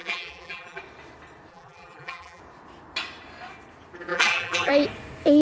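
A few sharp metallic clinks and knocks, spaced about a second apart, from a steel railing gate being handled and climbed.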